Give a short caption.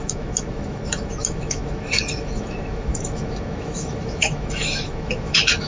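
Computer mouse clicking a handful of times at irregular intervals.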